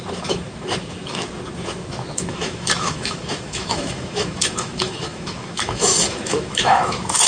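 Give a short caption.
Close-miked eating of pani puri.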